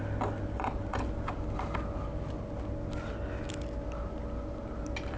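Scattered light clicks and taps of a metal door strike plate, screws and a screwdriver being handled, over a faint steady hum.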